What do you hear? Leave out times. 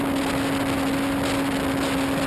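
Electric motor and propeller of a ParkZone F4U Corsair RC plane in flight, heard from a GoPro on its fuselage.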